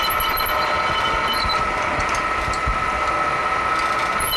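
Milling machine drilling through a stainless steel hammer head with a large twist drill: the spindle runs steadily under a constant high cutting whine, with chips ticking now and then.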